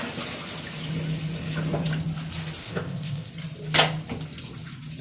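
Water splashing and sloshing in a stainless-steel kitchen sink as raw chicken pieces are rinsed by hand, with one sharp splash or knock about three and a half seconds in.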